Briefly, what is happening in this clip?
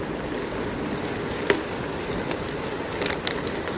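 Steady rushing noise from riding a bicycle on a wet street: wind on the microphone and tyre hiss, with scattered clicks and rattles.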